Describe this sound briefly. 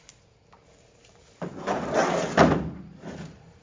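Scrap wood boards and pieces tossed into a pickup truck bed, landing with irregular wooden thunks and clatters.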